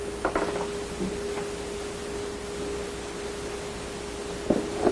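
A steady, even tone throughout, with a few sharp clicks and knocks from parts being handled: one about half a second in and three in quick succession near the end.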